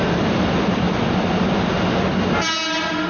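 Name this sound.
train horn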